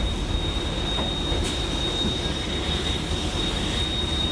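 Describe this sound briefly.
Passenger train carriages rolling along the track: a steady rumble with a constant high-pitched squeal and scattered clicks from the wheels and rails.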